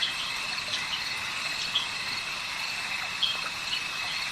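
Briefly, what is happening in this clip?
Crickets chirping faintly: a steady high trill with short chirps scattered over it.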